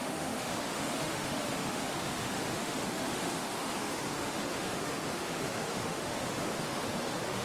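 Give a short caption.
Steady rushing of the Kurdzhips mountain river far below.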